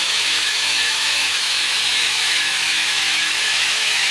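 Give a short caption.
Electric drill fitted with a round sanding disc, running steadily with the disc pressed against the face of a wooden door: motor whine plus the hiss of abrasive grinding on wood.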